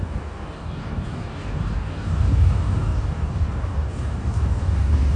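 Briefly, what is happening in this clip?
Outdoor ambience.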